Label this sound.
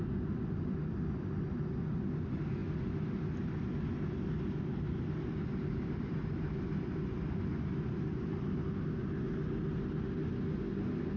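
cooling fan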